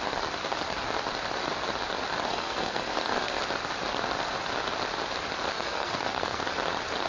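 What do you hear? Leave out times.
Heavy rain falling steadily on wet paving, puddles and roofs: a dense, even patter of drops.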